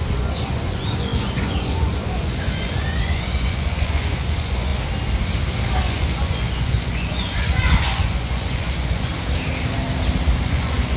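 Outdoor ambience: a steady low rumble with faint, scattered high bird chirps and short calls, and one brief sharper sound about seven and a half seconds in.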